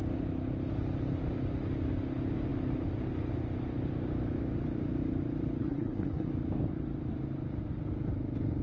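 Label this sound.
motorcycle engine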